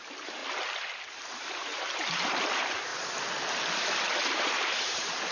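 Small waves breaking and washing up on a sand beach, the surf swelling about three times as the sound fades in.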